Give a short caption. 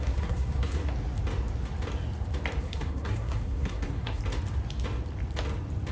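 Steady rain falling on a water-filled birdbath and wet paving: a dense, irregular patter of drops splashing into the water.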